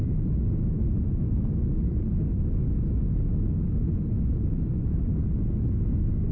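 Jet airliner taking off, heard from inside the passenger cabin: a loud, steady low rumble of engines and airframe.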